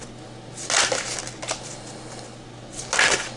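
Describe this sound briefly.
Affirmation cards being shuffled and handled by hand: a few separate short rustles and snaps of card against card.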